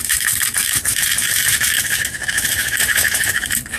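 Small rhinestone drills clicking and rattling as they are tipped from the fingers into a plastic storage container, many light clicks that thin out toward the end.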